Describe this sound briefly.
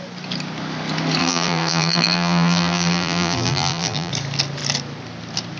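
Light clicks, taps and knocks of metal parts as a Honda Future cylinder head and its intake manifold are handled.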